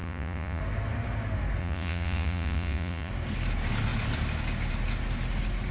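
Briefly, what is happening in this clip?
Scania DC09 five-cylinder diesel of an articulated city bus, heard from on board.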